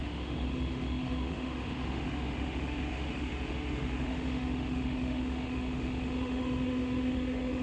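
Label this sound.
fire engine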